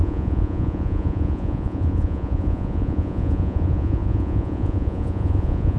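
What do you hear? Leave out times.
Car driving on a freeway, heard from inside the cabin: a steady low drone of tyres on the road and the engine, with a constant hum running through it.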